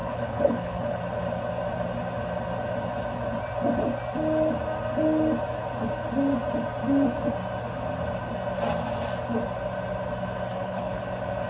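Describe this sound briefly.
BIBO Touch X dual-extruder 3D printer printing: its cooling fans hum steadily while the stepper motors sound short pitched notes as the print head moves.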